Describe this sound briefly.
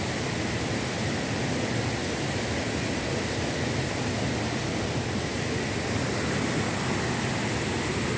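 Rushing water of a river waterfall pouring over a weir: a steady noise that slowly grows louder.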